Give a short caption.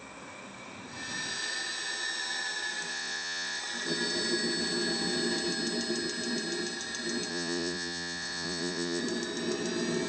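SWIWIN SW220B model jet turbine auto-starting, on its first start.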